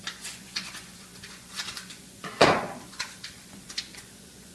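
Light, irregular clicks of small dogs' claws on a tile floor, with one loud knock a little over two seconds in.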